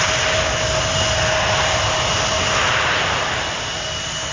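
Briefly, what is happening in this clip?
Boeing 787 Dreamliner's GE GEnx turbofans running at taxi power.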